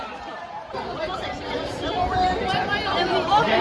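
Group chatter: several young people talking over one another at once, with no single voice standing out.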